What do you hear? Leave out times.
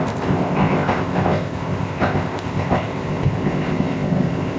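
Electric multiple-unit commuter train running at speed, heard from inside the passenger car: a steady rumble of wheels and motors with frequent clicks and clatter from the wheels over the track.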